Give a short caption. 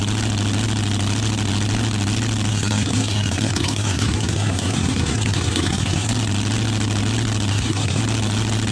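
Front-engine dragster's V8 idling steadily through short open header pipes, loud and unchanging.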